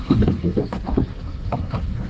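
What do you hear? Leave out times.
Outdoor ambience on a bass boat on the water: a steady low rumble of wind and water.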